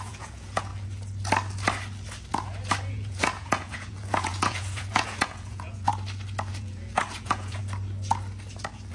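Handball rally: sharp, irregular smacks of a small rubber ball struck by hand and rebounding off the wall and court, at times several a second.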